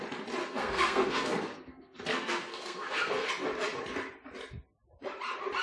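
A hard plastic jar being scraped and cut with a metal tool, in three long grating strokes of a second or two each with short breaks between them.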